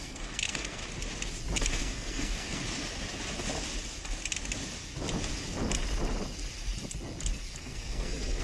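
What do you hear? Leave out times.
A YT Capra enduro mountain bike running fast down a dirt and rock trail: tyres rolling over dirt and stones while the chain and frame rattle, clattering harder in several rough stretches. Wind buffets the action camera's microphone throughout with a steady low rumble.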